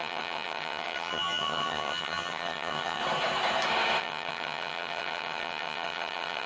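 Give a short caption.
Klein toy Miele Softtronic washing machine running its wash, the small electric motor whining as it turns the drum.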